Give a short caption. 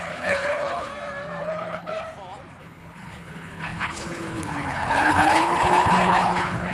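Drift cars at full throttle, engines revving up and down again and again as the drivers work the throttle through a slide.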